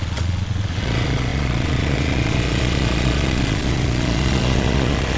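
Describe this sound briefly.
Motorcycle engine running at low, slightly varying speed as the bike rides along, heard from on board with road and wind noise.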